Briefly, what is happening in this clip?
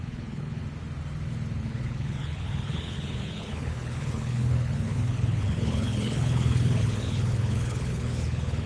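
Low, steady rumble of road traffic.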